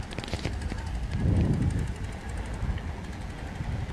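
Wind buffeting an outdoor microphone: an uneven low rumble with light crackle, swelling briefly about one and a half seconds in.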